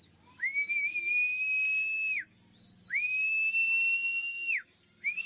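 A pigeon keeper's whistle call to bring a homing pigeon down into the loft: three long, steady, high whistled notes, each nearly two seconds long and ending in a quick drop in pitch.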